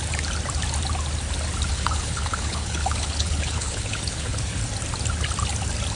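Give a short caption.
Shallow rocky creek trickling over stones: a steady babble of running water full of small splashes and gurgles, with a low steady rumble underneath.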